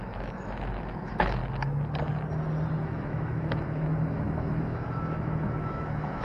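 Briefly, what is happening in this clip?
Street traffic: a motor vehicle's engine running with a steady low hum, joined by a few sharp clicks.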